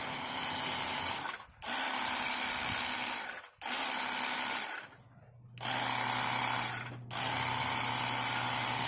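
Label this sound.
pressure washer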